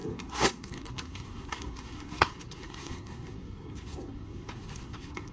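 Tools being put into a waxed canvas and leather carry pouch: fabric rustling with light metal clicks, and two sharper knocks, one just over half a second in and one about two and a half seconds in.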